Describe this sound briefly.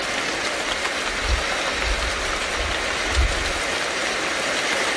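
Steady hiss of rain in a thunderstorm.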